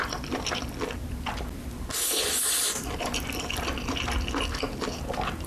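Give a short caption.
Close-miked mukbang eating sounds: slurping spicy instant noodles topped with melted corn cheese, with wet chewing between.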